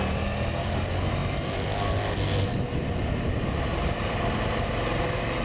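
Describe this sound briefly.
Honda NC700X's 670 cc parallel-twin engine running while the motorcycle is ridden.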